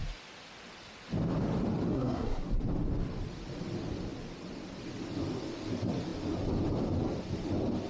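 A thunderclap breaks in suddenly about a second in and rumbles on for several seconds, swelling again near the end, over heavy rain. A close strike that shook the ground.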